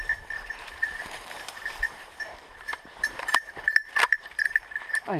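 Footsteps and brush rustling through woodland undergrowth, with a couple of sharp twig snaps about two thirds of the way in. A steady thin high ringing runs underneath.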